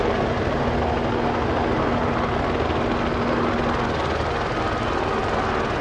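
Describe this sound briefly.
Aerospatiale AS350B Ecureuil helicopter hover-taxiing low and settling onto its skids.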